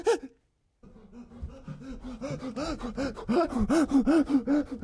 Male screaming very close to the mic
Own personal scream I did for my movie Rain Machine
It's magical to add secretly your own voice to an actor
crazy, falling, pain, yell